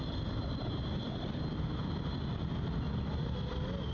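A 6-inch FPV freestyle quadcopter in flight: its T-Motor Velox 2207 motors and Gemfan Hurricane 6045 propellers give a steady high-pitched whine over a low rumble. The whine dips slightly in pitch near the end.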